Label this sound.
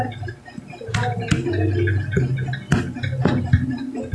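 clicks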